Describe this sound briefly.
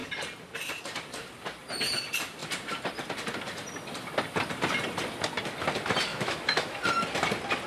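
A narrow-gauge steam train passing close by: the wheels of the locomotive and its open passenger carriages click irregularly over the rail joints and points.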